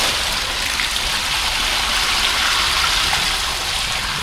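Liquid pouring steadily from a bucket into a plastic tub, splashing into foam: a diluted vinegar and dish-soap bath being filled to de-rust a cast-iron cylinder head.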